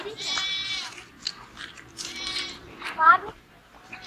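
Goat bleating three times, the last call wavering in pitch and the loudest, about three seconds in.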